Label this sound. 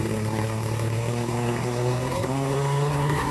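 motorcycle engine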